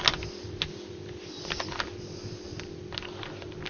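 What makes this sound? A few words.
Rubik's Cube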